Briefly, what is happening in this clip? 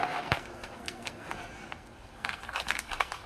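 Crinkling packaging and irregular clicks as a box of dry pasta is handled and the pasta goes into a pot of boiling water.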